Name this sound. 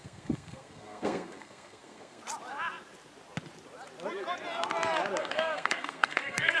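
shouting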